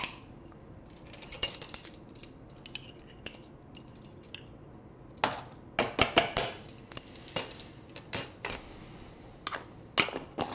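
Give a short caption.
Scattered small clinks and clicks of a ring of metal measuring spoons against a glass spice jar as ground cumin is scooped out.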